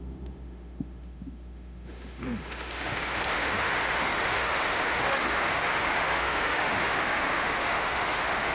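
A church congregation applauding. A brief hush is followed by clapping that starts about two seconds in, swells, and then holds steady.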